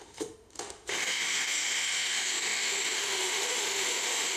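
Magic Bullet personal blender: a couple of clicks as the cup is seated on the base, then about a second in the motor starts and runs steadily, mixing pancake batter.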